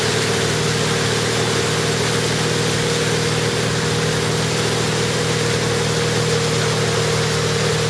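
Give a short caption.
Tow boat's engine running steadily at speed, one constant drone, with rushing water from the wake over it.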